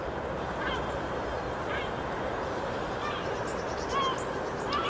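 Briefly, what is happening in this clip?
Outdoor park ambience.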